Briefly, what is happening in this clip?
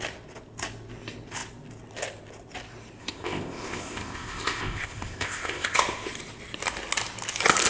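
Close-up mouth sounds of chocolate being bitten and chewed, a dense run of small crunches and clicks.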